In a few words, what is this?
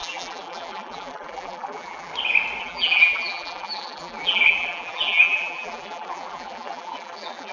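bird calls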